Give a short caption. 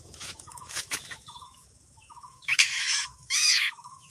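A white-rumped shama caught in a snare trap gives distress calls as it is taken out by hand.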